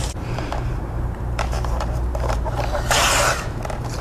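Sheets of patterned paper handled and slid across a paper trimmer: soft paper rustles and scratches, with one louder scrape lasting about half a second about three seconds in.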